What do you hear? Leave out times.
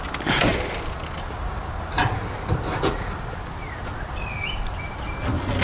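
Scattered knocks, scrapes and rustles of handling on a corrugated roof as grapevine growth is pulled away by hand.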